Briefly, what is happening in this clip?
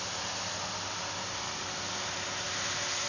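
Fiorentini ride-on floor scrubber running on a wet floor: a steady hiss with a low hum underneath.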